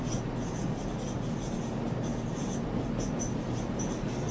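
Whiteboard marker squeaking across a whiteboard as a word is written out, in quick, short, high-pitched strokes several times a second.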